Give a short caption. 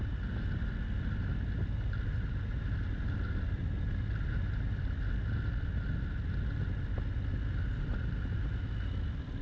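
Wind buffeting the microphone of a moving Honda NC750X motorcycle, with its parallel-twin engine running steadily beneath.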